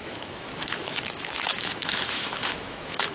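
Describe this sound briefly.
Foil trading-card packs crinkling and being torn open by hand, with cards shuffled out of them; irregular rustling bursts with a few sharper snaps.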